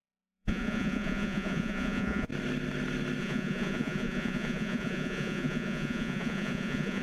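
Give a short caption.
BMW R 1200 GS boxer-twin engine running at steady motorway cruising speed, with wind and road noise.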